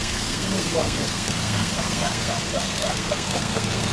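Steady hiss of rain and running water around a flooded ford, with a low vehicle engine idling underneath for the first half. Through the middle comes a run of short rising-and-falling tones, about four a second.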